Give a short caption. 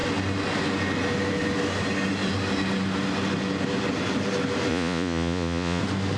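Long freight train of autorack cars rolling past at speed: a steady rumble and rattle of steel wheels on the rails.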